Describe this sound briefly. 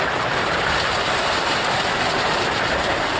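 Jenz HEM 593 Cobra truck-mounted wood chipper running under load, chipping brush with a dense, continuous rattling clatter as the chips blow from its chute into a trailer.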